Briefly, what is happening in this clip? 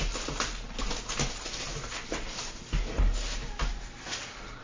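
Sports-card boxes and wrappers being handled and opened on a tabletop: irregular rustling, tapping and clicking of cardboard and plastic, with a few louder knocks.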